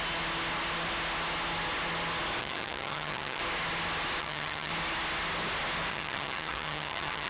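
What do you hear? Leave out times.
Steady buzz of the Gaui 500X-S quadcopter's electric motors and propellers at a hover, heard through the downlinked analog audio channel under a constant loud hiss. The pitch holds even throughout.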